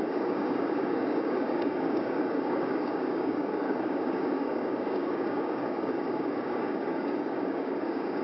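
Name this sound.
noise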